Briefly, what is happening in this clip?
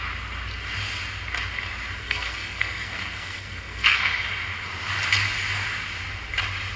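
Ice hockey rink during play: skate blades scraping and carving on the ice.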